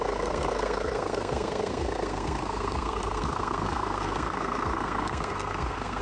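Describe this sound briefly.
G-scale model steam tank locomotive running along garden track: its electric motor and gearing whir steadily.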